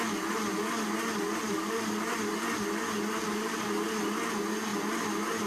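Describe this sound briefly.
Blendtec 1475-watt blender running at full speed on its smoothie cycle, blending a full jar of smoothie: a steady, loud whir with a slightly wavering motor hum underneath.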